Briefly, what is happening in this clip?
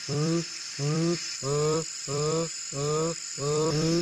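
A quail-like bird.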